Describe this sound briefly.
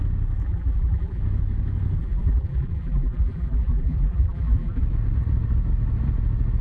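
Yamaha MT-07's parallel-twin engine, fitted with an SP Tadao Power Box full exhaust system, running at low, steady revs without revving up. The exhaust note is picked up through a lapel mic in the rider's back jeans pocket, with scattered rustling from the jeans' coated fabric.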